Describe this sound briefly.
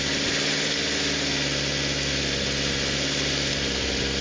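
Vauxhall Frontera 4x4's engine running while the vehicle drives over a rough off-road track. The pitch rises and falls a few times, and there are a few faint knocks.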